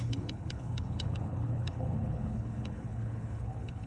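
Scattered light clicks and ticks, a dozen or so at uneven intervals with a sharper one near the end, over a steady low hum.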